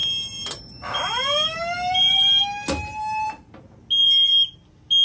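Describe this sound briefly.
Fire alarm voice-evacuation speaker sounding a slow whoop tone.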